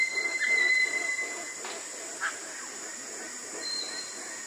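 Tanimbar eclectus parrot calling: a loud, shrill, squealing call held for about two seconds, then quieter scattered calls. A steady high hiss runs underneath.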